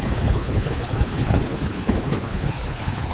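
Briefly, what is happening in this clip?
Fast tour boat under way, wind buffeting hard on the microphone and water rushing and slapping at the hull as it powers through churning whitewater.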